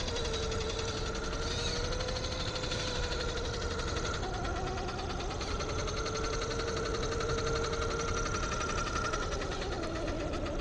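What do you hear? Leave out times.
Brushless motor and geared drivetrain of an Axial SCX10 III RC crawler whining and rattling as it crawls at low speed, the whine's pitch rising and falling with the throttle.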